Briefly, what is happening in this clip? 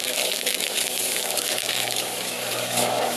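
Black Cat 1.21 Gigawatt crackling fountain burning.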